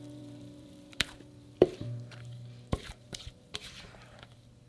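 Scattered light taps and knocks from a glass mixing bowl as chocolate cake batter is poured onto a parchment-lined metal baking tray; the loudest is a clink with a short ring about two seconds in. A steady low hum runs underneath.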